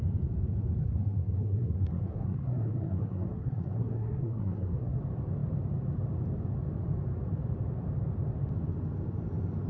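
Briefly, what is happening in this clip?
Steady low drone of an Airbus A350-900 cabin in cruise: airflow and engine noise, with a few faint clicks.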